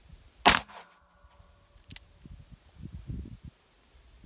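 A single .45 Colt revolver shot from a Ruger Vaquero, about a second in, followed by a faint click.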